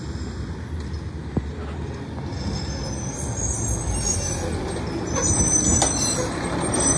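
Mack LR side-loader garbage truck's engine growing louder as it approaches and slows. High brake squeals come in from about the middle, and short air-brake hisses sound near the end as it pulls up to the carts.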